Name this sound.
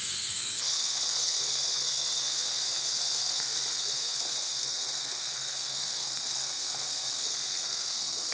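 insects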